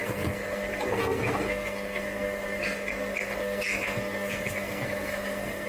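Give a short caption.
Hoover Dynamic Next front-loading washing machine in its wash cycle, the drum tumbling wet laundry with irregular thuds over a steady motor hum.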